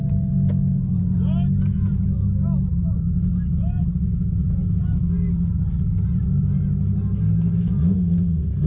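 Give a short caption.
Toyota A90 Supra's turbocharged engine heard from inside the cabin.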